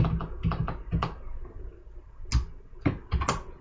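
Computer keyboard keystrokes: a quick run of key presses in the first second or so, a short pause, then a handful more strokes near the end, as the cursor is moved and a tag is typed into a text editor.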